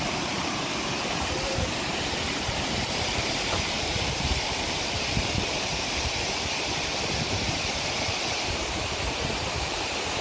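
Dzhuryn waterfall, water cascading over several rock ledges into the river, rushing with a steady, even roar.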